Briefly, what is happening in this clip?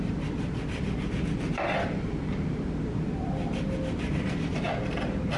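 Kitchen knife cutting the peel off a lemon on a wooden cutting board: soft scraping strokes of the blade through the rind.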